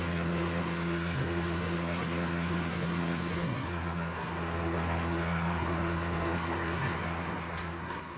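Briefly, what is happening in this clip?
Electric circulator fan running.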